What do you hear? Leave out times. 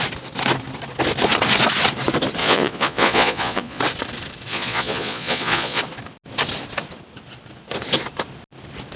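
Large glossy pages of a K-pop album photobook being turned and handled by hand.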